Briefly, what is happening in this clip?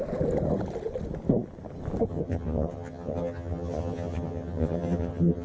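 Wind buffeting the microphone, with water splashing and scattered small knocks as a hooked bass is played to the boat and landed.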